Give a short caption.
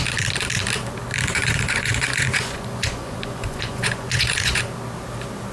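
Typing on a Smith and Rune IRON180 custom mechanical keyboard with lubed, filmed Gateron Ink Black linear switches, a full brass plate and a brass bottom.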